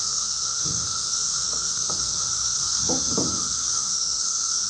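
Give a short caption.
Honeybees at a hive entrance, a few brief buzzes as bees fly past the microphone, over a steady high-pitched hiss with a fainter steady tone beneath it.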